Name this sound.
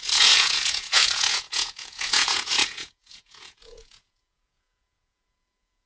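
card pack wrapper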